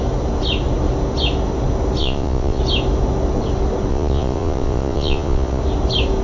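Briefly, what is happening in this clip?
A bird calling over and over.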